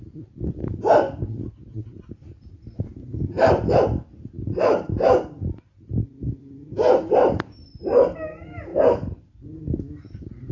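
A dog barking repeatedly, with single and paired barks a second or two apart and a longer wavering call about eight and a half seconds in.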